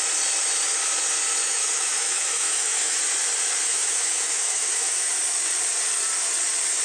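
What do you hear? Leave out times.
Wood-Mizer LT40 portable bandsaw mill running, its band blade sawing along a cottonwood log as the sawhead travels the length of it: a steady, loud hiss of the cut over the engine.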